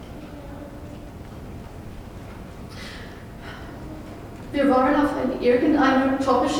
neoscenes: Joseph Weizenbaum memorial
Frieder Nake's remembrance
Berlin, Germany, 13 October 2009